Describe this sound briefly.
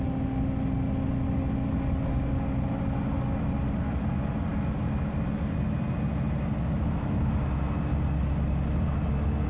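Scania K270UB single-deck bus heard from inside the saloon while under way: its rear-mounted five-cylinder diesel runs steadily over tyre and road noise. The engine note rises slowly.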